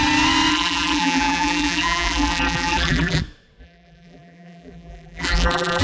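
FPV quadcopter's brushless motors and propellers whining, the pitch wavering with the throttle. About three seconds in they wind down and go nearly quiet as the drone sits on the floor, then about two seconds later spool back up with a rising whine for take-off.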